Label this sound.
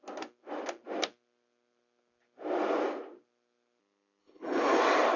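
magnetic balls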